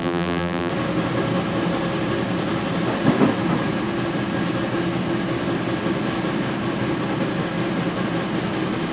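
Berlin U-Bahn car heard from inside while running: a steady rumble with a hum. About three seconds in there are two quick knocks.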